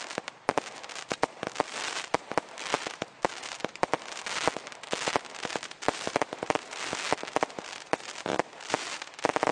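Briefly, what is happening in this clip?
Weco 'Nightlife' consumer firework going off.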